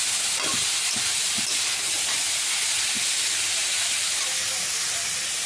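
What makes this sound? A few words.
frying food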